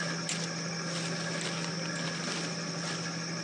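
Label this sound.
insects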